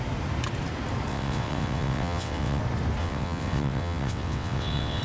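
Street ambience: a steady low rumble, like road traffic, with scattered short clicks and clinks and a brief thin high tone near the end.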